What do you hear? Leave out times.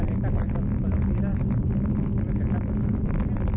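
Mountain bike riding up a gravel track, heard through the camera mounted on it: a steady rumble of tyres on gravel and wind on the microphone, with many small clicks and rattles from the stones and the bike.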